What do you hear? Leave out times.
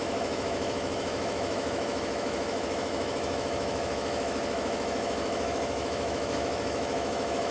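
Steady, even electric hum of a homemade powder-coating oven running with its heating element on, with a couple of faint ticks.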